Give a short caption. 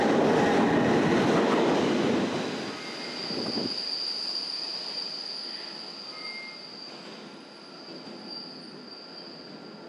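Rome Metro electric train pulling out and accelerating past: the traction motors whine, rising steadily in pitch over the rumble of the cars.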